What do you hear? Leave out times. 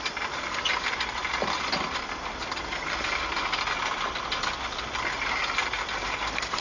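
A steady hiss with a few light clicks and taps from the wire grill rack as pitta breads are laid on it over hot charcoal.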